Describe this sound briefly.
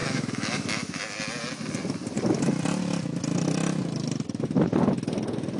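Yamaha YZ250 two-stroke single-cylinder dirt bike engine revving hard in long surges, the pitch rising and falling as the throttle is worked.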